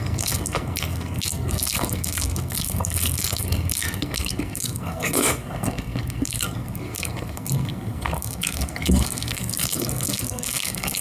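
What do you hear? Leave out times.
Close-up chewing and mouth sounds of a person eating rice and curry by hand: wet, irregular clicks and smacks of lips and tongue, with a few louder smacks scattered through.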